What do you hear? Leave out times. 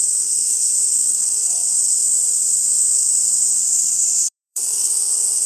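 Niinii cicada (Platypleura kaempferi) singing: a continuous, steady, high-pitched shrill buzz.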